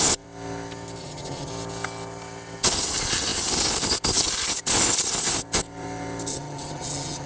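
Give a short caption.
Impact driver with a 10 mm hex socket loosening the tensioner pulley bracket bolts: the motor whirs steadily.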